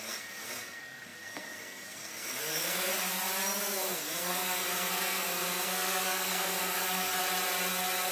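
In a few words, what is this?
drone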